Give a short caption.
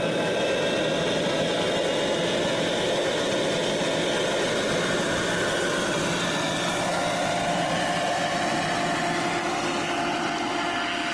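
Large electric RC scale Bell AH-1Z Viper helicopter, driven by an Align 850MX motor, running with its four-blade main rotor and tail rotor turning: a steady motor and gear whine over rotor noise.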